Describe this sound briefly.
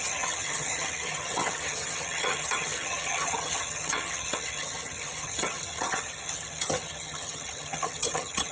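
Onions and chopped tomatoes sizzling in hot mustard oil in an open pressure cooker, while a metal spoon stirs them and scrapes and clicks against the pot.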